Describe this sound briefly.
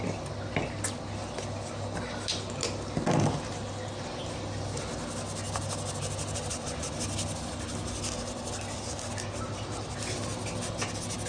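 Small paintbrush scrubbing acrylic paint onto a textured, gessoed paper journal page: a soft, steady rubbing and scratching.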